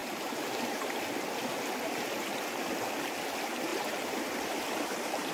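Shallow creek running: a steady rush of flowing water.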